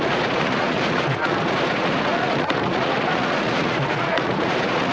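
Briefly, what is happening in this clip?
Battle din on an old film soundtrack.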